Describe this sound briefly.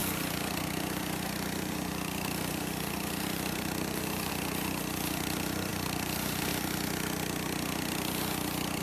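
A homemade snowdog's 212cc, 7.5 hp single-cylinder engine running steadily under load as the track sled pulls through deep snow.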